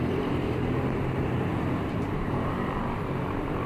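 Engine and road noise of a vehicle driving along a street: a steady low rumble with a faint hum.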